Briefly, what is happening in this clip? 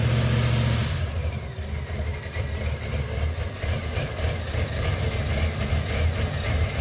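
A first-generation Camaro's engine revs up and down hard during a smoky burnout.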